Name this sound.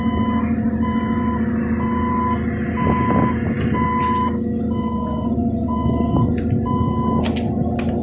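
forklift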